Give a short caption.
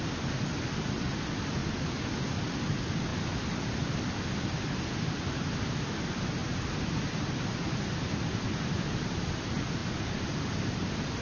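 Fast-flowing river rushing over rocky rapids: a steady, unbroken rush of white water.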